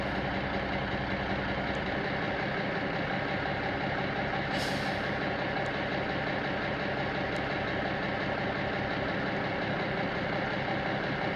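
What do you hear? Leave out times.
Military 6x6 truck's engine idling steadily.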